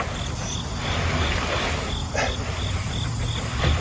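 An insect chirping steadily at one high pitch, about three chirps a second, with a couple of faint knocks.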